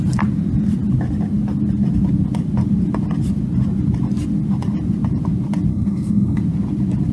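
A pen writing on lined notebook paper: faint scratching of the tip in many short strokes, over a steady low hum.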